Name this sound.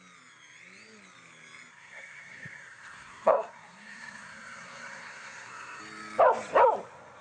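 dog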